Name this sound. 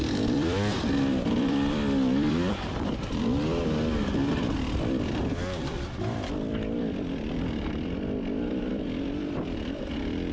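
dirt bike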